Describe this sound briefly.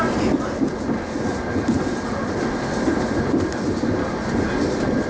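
A train running on the rails.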